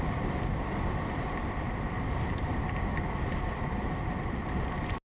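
Wind rushing over the microphone of a bicycle-mounted camera, with tyre and road noise from the bike rolling along asphalt at speed; steady throughout, cutting off suddenly about four and a half seconds in.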